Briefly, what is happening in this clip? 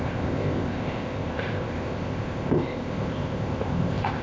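Rubber-tyred airport people-mover train running along its guideway into the station.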